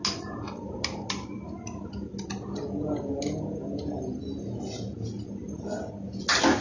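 A metal spoon clinking against stemmed drinking glasses as the sharbat is stirred: a few sharp, light ticks scattered irregularly, with a louder knock near the end.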